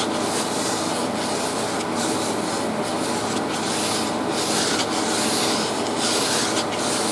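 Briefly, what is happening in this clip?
Bristle brush scrubbing and blending oil paint on textured canvas: a soft, repeated scratching.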